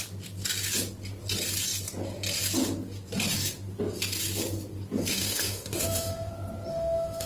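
Kitchen knife slicing onions thinly on a cutting board: faint, short, sharp cuts every half-second to second.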